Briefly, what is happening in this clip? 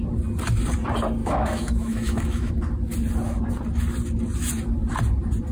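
Loose paper notecards being handled and leafed through by hand: repeated soft rustles and flicks of card against card.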